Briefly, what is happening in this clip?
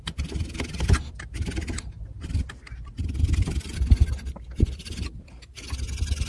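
Metal scraping as a thin pointed hand tool is worked along the damaged cross-hatch knurling of a drill's metal chuck shell, in short irregular strokes with pauses.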